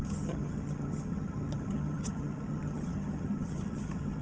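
Steady low room hum, like an air conditioner or fan running, with a few faint, brief rustles of trading cards being handled.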